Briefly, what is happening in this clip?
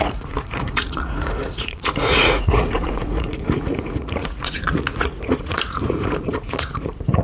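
Close-up eating sounds: biting into and chewing roast pork, with many irregular crunchy crackles and wet mouth sounds.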